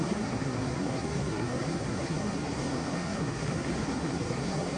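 Large industrial ventilation fans for drying grapes, running steadily with an even, low rush of moving air.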